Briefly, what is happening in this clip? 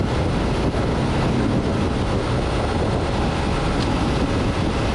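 Royal Alloy GT150 scooter cruising at a steady speed: an even engine drone under a dense low rush of wind and road noise, with no change in pace.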